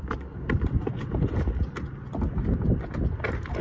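A mustang's hooves and a person's boots stepping on stony ground and a low wooden bridge, making a run of irregular knocks and crunches.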